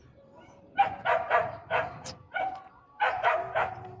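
A dog barking repeatedly in quick runs of short barks, starting about a second in.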